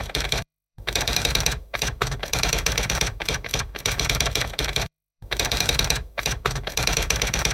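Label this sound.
clicking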